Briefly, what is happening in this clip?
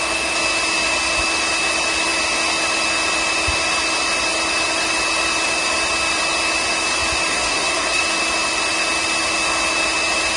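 Black & Decker heat gun switched on.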